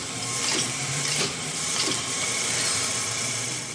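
Cybex isokinetic exercise machine running under a leg-extension workout: a steady mechanical whirr, with a few clicks in the first two seconds.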